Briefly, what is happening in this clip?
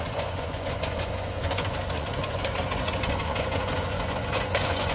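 A foil cookie wrapper crinkles briefly. After a short break, a motor-driven aluminium meat grinder starts running with a steady low hum as Oreo cookies are fed in and ground into crumbs.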